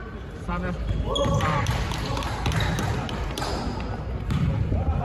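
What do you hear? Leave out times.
Basketball bouncing on a hardwood court during play, short sharp thuds scattered through, with people's voices calling out at intervals, echoing in a large sports hall.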